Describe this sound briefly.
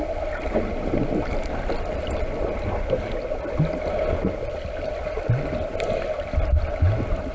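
Muffled underwater sound picked up through a camera's waterproof housing: water moving against the housing with a steady drone and irregular low thumps.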